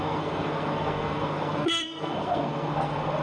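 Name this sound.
metal clank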